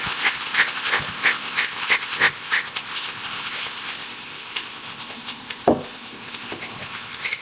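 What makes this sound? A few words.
pepper mill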